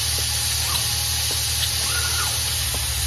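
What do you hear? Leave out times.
Automatic odd-form component insertion machine running: a steady hiss with short high whines at irregular intervals, over a low pulsing hum.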